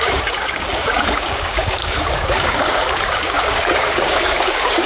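River current rushing steadily, an even wash of flowing water with a low rumble underneath.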